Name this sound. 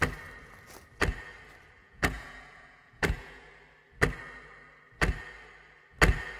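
clock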